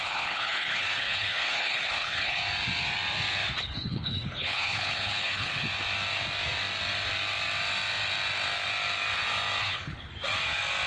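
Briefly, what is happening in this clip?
Battery-powered cordless washer gun's small electric pump running steadily as it sprays, with a low hum under a loud hiss. It drops out briefly a few times.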